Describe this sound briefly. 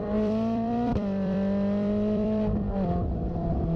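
Ferrari 458 Italia's high-revving 4.5-litre V8, recorded at the exhaust tips of a Capristo exhaust with the valves open, driving under load.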